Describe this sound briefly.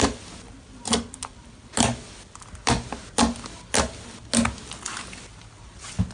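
Hand-played pink shampoo slime that has not yet cleared, being stretched, folded and squished.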